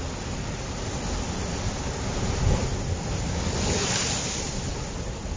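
Sea surf surging into a gully between black rocks on a rocky shore. A wave breaks against the rocks about two and a half seconds in, the loudest moment, followed by the hiss of its falling spray.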